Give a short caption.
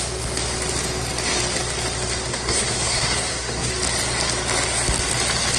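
Stick-welding arc burning 7018 electrodes at about 800 amps.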